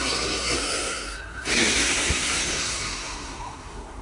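A man's long, heavy sigh: a drawn-out breath in, then a longer breath out starting a little before halfway that slowly fades. A faint whistling tone rises during the breath in and falls away during the breath out.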